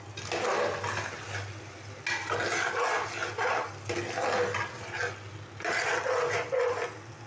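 A metal spatula stirs chunks of bottle gourd and chicken in a metal pot, scraping and squelching in four strokes, as the curry sizzles while it is fried down (bhuna) on a low flame.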